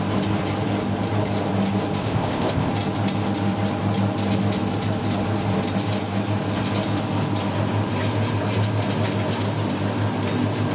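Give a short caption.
Naswar mixing machine running steadily: a constant motor hum under a continuous rattle and clatter as its paddle churns the moist tobacco mixture in the steel drum.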